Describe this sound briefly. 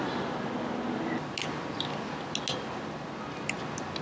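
Pliers gripping and tightening the metal mounting nut of a toggle switch.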